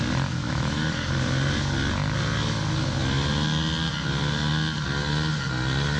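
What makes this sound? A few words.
ATV engine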